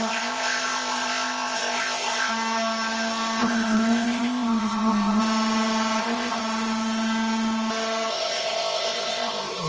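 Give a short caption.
Electric random orbital sander sanding a stone pine board.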